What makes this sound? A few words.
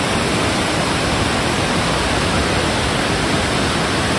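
waterfall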